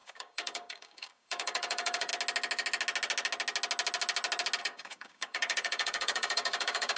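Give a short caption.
A small steel hammer tapping lightly around the rim of a brass ferrule, crowning its edge tight against the wooden handle.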